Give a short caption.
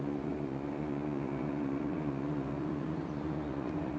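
Two-coach Class 170 Turbostar diesel multiple unit pulling out of the station, its underfloor diesel engines running with a steady drone.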